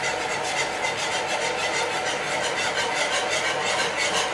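Wire whisk scraping and stirring through a cream sauce in a frying pan, in a quick, even rhythm of about five strokes a second.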